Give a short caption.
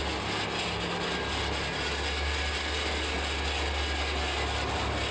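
Switch-N-Go hydraulic hoist system running as it pulls the roll-off dumpster body back onto the truck and lowers it level on the frame: two clicks.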